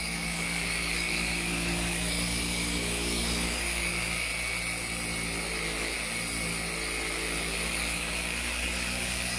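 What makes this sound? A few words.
orbital polisher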